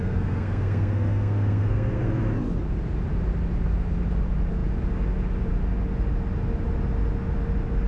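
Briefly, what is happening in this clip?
Shallow river rushing over rocks.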